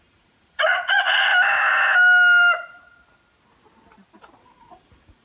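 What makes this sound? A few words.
rooster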